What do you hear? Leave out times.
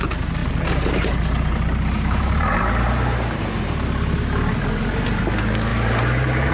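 Nissan GQ Patrol engine pulling at low revs as the 4WD crawls up rock steps in low-range reduction gearing. The revs rise and fall as the driver feeds the throttle, with occasional knocks from tyres and rocks.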